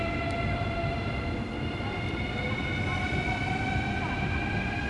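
CR400BF Fuxing-Hao high-speed train pulling out from the platform. Its traction motors whine in several tones that slowly rise in pitch as it gathers speed, over a steady low rumble of the moving cars.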